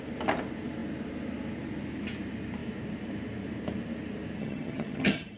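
ChargePoint EV charging connector being handled: a small click, a couple of faint ticks, then a sharp click about five seconds in, the loudest sound, as the connector latches into the Volvo XC90 T8's charge port. A steady low hum runs underneath and drops away after the latch click.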